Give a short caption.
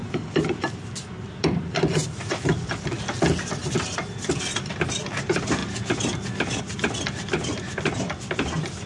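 Hydraulic cab tilt pump on a DAF CF truck being worked to tip the cab forward.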